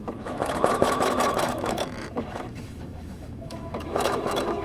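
Domestic sewing machine doing free-motion stitching, its needle running rapidly in two short runs with a pause between.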